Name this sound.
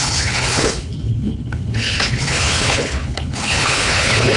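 RC truck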